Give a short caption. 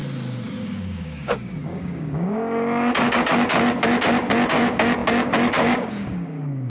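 A car engine revving hard over and over.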